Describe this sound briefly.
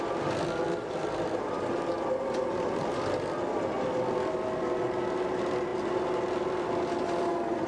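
Lxd2 narrow-gauge diesel locomotive running along the line, its engine note drifting slowly up and down, with a few sharp clicks from the track.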